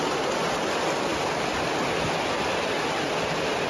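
Shallow river rushing over a stony bed, a steady wash of water noise.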